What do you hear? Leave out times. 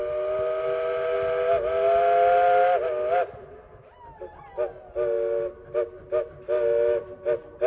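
Chime whistle of a Dollywood Express 2-8-2 narrow-gauge steam locomotive, sounding a chord of several notes: a few short toots.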